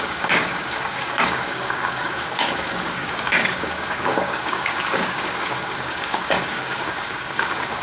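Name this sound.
cooking pot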